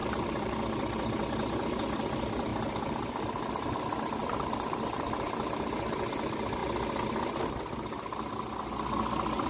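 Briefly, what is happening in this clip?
Scania R truck's diesel engine running.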